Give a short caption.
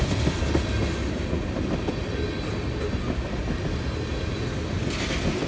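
Freight train of tank cars rolling past, a loud steady rumble of steel wheels on the rails.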